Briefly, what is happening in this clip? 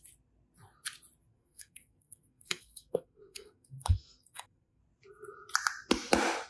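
Hands handling soft foam clay and plastic pieces over a glass bowl: scattered sharp clicks and taps.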